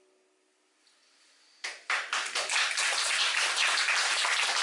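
A final acoustic guitar chord rings and dies away; about two seconds in, an audience starts applauding, and the applause is the loudest sound.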